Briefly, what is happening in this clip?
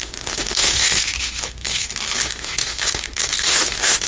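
Foil wrappers of 2018 Topps Stadium Club baseball card packs being torn open and crinkled by hand: irregular crackling rustles that come and go, with quieter gaps between packs.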